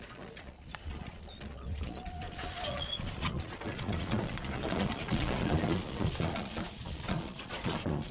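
A pack of hunting beagles scrambling out of a metal dog box and into dry leaf litter: paws rustling through the leaves, with repeated knocks and rattles from the box.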